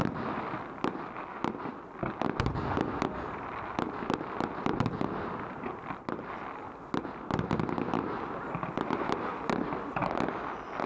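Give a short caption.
Aerial fireworks display.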